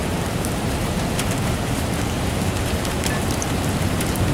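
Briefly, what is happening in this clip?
Heavy rain falling steadily in a thunderstorm.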